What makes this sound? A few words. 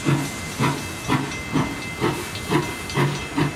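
steam locomotive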